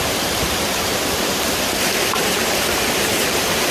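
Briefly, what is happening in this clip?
Steady rushing of a nearby forest stream, with a few sharp clinks of kitchenware.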